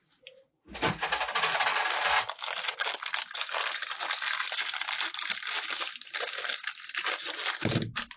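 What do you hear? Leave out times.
Plastic wrapper of a Magnum ice cream bar torn open and crinkled by gloved hands.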